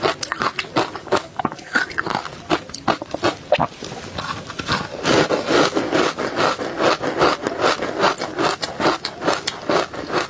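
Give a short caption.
Close-miked biting and chewing of powdery ice.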